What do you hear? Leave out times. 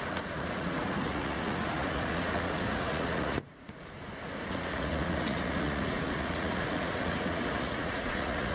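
Heavy rain pouring steadily, a loud, dense, even hiss.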